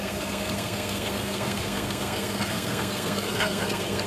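Juki industrial sewing machine running steadily at low speed with an even mechanical hum, its bobbin winder spinning thread onto a bobbin.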